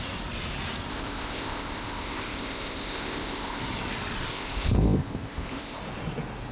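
Water from a garden hose splashing into a plastic bowl, a hiss that grows louder and then cuts off suddenly a little past halfway, with a loud gust of wind on the microphone just before it stops.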